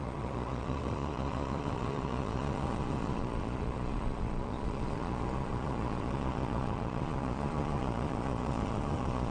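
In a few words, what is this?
locomotive engine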